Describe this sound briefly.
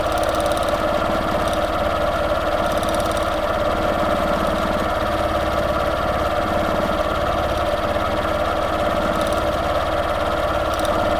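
Domestic sewing machine running steadily at an even speed, free-motion quilting through a quilt sandwich.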